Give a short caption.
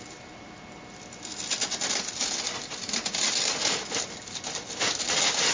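Cat scratching and digging in silica crystal cat litter.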